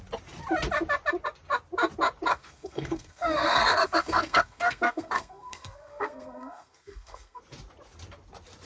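Silkie chickens clucking: a quick run of short clucks with one louder call about four seconds in, then fainter, sparser clucks toward the end.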